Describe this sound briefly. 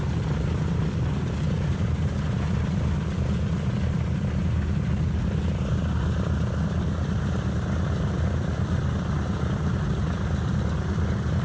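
Douglas C-47's Pratt & Whitney R-1830 radial engine and propeller running steadily in a ground engine run, an even low drone.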